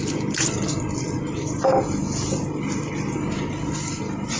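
Water trickling and dripping onto steamed barley couscous (belboula) in a glazed clay dish, then gloved hands rubbing the damp grains in the dish, moistening them between steamings. A few sharp drip-like ticks come in the first second and a single knock about two seconds in, then a faint steady rubbing noise.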